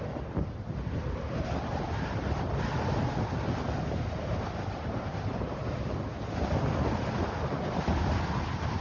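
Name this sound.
wind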